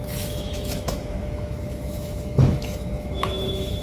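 Thin membrane being peeled by hand off a raw liver on a wooden cutting board: faint wet handling sounds over a steady low rumble and hum, with a light click about a second in and a dull thump about two and a half seconds in.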